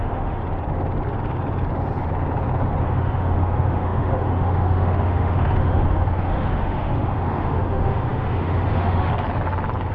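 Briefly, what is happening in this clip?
Robinson R22 Beta II light helicopter hovering and air-taxiing low over the ground, its four-cylinder Lycoming piston engine and two-blade main rotor running steadily.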